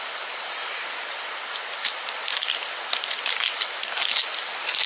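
Crunching and clicking as an eel-tailed catfish's neck is broken back and its head cut with a knife on a wooden cutting board. The crunches come scattered from about two seconds in, over a steady high background hiss.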